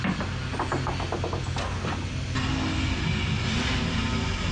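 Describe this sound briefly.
Knocks and clicks of wooden parts being handled and fitted to a boat's wooden rail.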